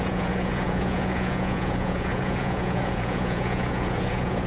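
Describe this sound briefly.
Cessna 150H's four-cylinder Continental O-200 engine and propeller, heard from inside the cabin.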